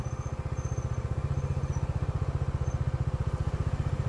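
Bajaj Dominar motorcycle's single-cylinder engine running steadily under way, with an even, rapid pulse.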